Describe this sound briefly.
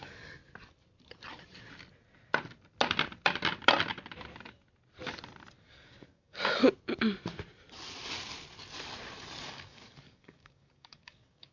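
Irregular rustling and crinkling handling noises with long, heavy breaths close to the phone microphone, while dry dog-food kibble is mixed into a thick flour-and-water mash.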